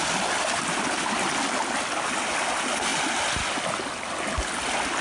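Shallow water lapping and sloshing at the shoreline as a person wades out, a steady rushing wash with two dull low bumps near the end.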